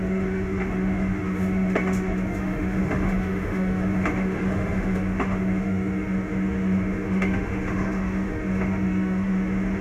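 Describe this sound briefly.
Sotetsu 8000 series electric train running at speed, heard from inside the car: a steady drone from the traction motors and running gear, with rail-joint clicks.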